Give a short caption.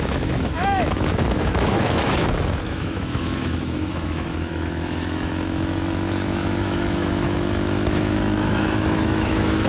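Dirt bike engines running, their pitch rising and falling with the throttle.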